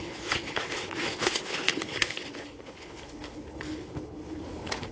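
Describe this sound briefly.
Crinkling and rustling of a clear vinyl binder pocket and paper dollar bills being handled, in scattered short bursts of rustles and clicks.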